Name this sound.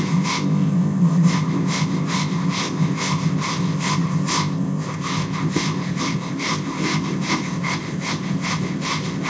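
food preparation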